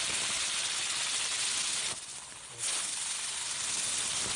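Small ground firework hissing as it sprays out sparks and smoke. The hiss cuts out about two seconds in, then bursts back on abruptly less than a second later and keeps going.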